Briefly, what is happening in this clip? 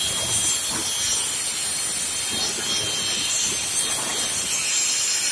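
Angle grinder fitted with a saw disc, running at speed and cutting through a tree branch: a steady high-pitched whine over the rasp of the cut.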